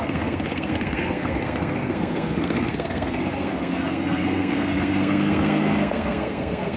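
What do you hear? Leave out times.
Long-tail 'võ lãi' boat engine running at speed on the river.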